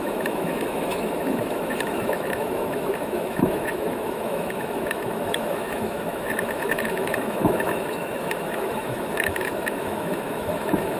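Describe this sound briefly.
Underwater sound of a swimming pool picked up by a submerged camera: a steady hiss with scattered knocks and clicks.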